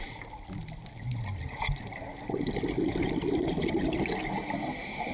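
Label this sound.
water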